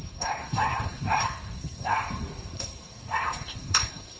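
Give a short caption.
A metal spoon and fork clinking and scraping in a glass baking dish while eating.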